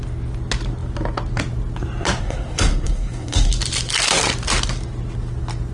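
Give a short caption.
Foil wrappers of Panini Select basketball card packs crinkling as they are handled and opened, with the cards rustling in the hands: a series of short crinkles and snaps.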